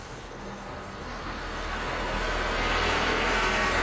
Old Truck Pass By